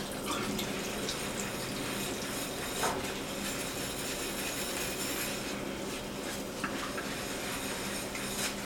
Av. Samuel Martins - Vila Arens II, Jundiaí - SP, 13202-251, Brasil - Dish washing at home
Dish washing on a sunday afternoon, quietly and alone at home. Water sound, sink sound, plates, silverware being handled and scrubbed, humming of the refrigerator, a little bit of footsteps towards the end. Recorded with Zoom H5 XYH-5 capsules.